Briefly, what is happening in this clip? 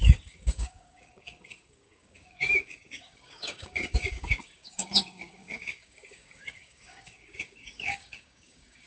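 Chickens clucking softly in short, scattered calls, with brief low knocks in between.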